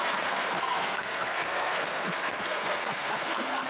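A large theatre audience applauding steadily after singing along. The tail of the crowd's sung notes fades out in the first second.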